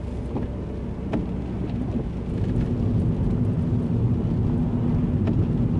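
Car engine and tyre noise on a wet road heard inside the cabin, with a few light ticks. It grows louder from about halfway through as the car pulls away from the roundabout exit.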